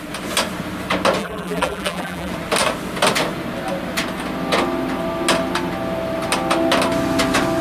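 Raindrops tapping on a balcony window and sill: irregular sharp taps, roughly one a second, over a low steady background.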